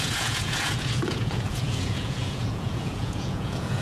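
Bubble wrap crinkling in a few quick rustles during the first second or so as gloved hands pull it off a part, then only a steady low hum.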